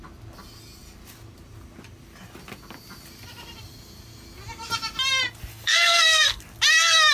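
Young goat kid bleating. Low rustling at first, then a short, quieter, wavering bleat about four and a half seconds in, followed by two loud, high-pitched bleats in quick succession near the end, with a third just beginning.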